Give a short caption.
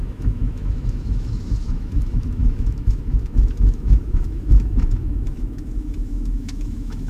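Volvo V40 driving, heard from inside the cabin: a low engine and road rumble.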